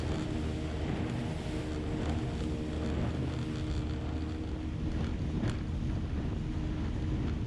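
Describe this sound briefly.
Outboard motor on a small aluminium boat running steadily at speed, with heavy wind buffeting the microphone and water rushing past the hull.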